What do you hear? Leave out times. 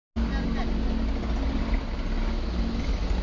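Road noise from a moving vehicle.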